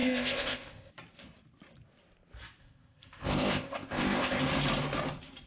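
Heavy metal pedestal base of an old disc sander dragged across a concrete floor, scraping in two pushes: a short one at the start and a longer one about three and a half seconds in.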